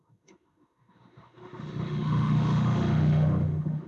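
A loud, steady engine-like rumble, as from a motor vehicle running close by. It builds up about one and a half seconds in, holds steady, and drops away near the end.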